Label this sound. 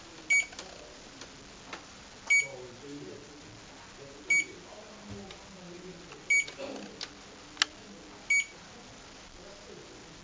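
dash camera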